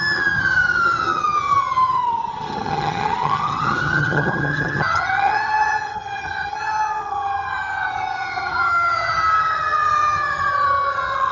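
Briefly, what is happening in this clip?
Fire truck sirens wailing, the pitch rising quickly and falling slowly over and over.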